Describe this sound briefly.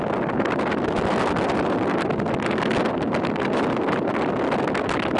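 Wind rushing over the phone's microphone on a moving motorcycle, a loud steady rush with the bike's road noise underneath.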